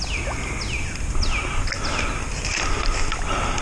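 A songbird singing a run of clear, falling whistled notes, about two a second, in the first half. A few sharp clicks come near the middle.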